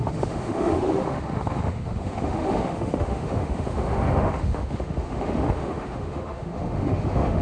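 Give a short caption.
Wind rushing and buffeting over a handheld phone's microphone during a run down a groomed ski slope, mixed with the hiss of sliding on snow. The rumble swells and eases repeatedly without a break.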